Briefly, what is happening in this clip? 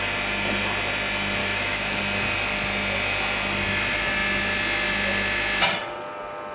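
JiuTu OCA laminating machine running its lamination and bubble-removal cycle: a steady motor hum with a light, even pulsing.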